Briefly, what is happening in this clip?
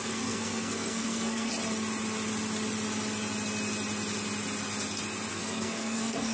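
Vitek 3653 centrifugal juicer's 1 kW motor running steadily at speed with a constant hum, broken by a few sharp knocks.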